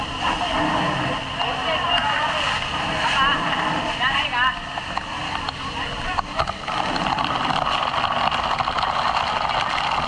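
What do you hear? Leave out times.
Water spraying and splashing from fire hoses amid the shouting voices of a fire crew.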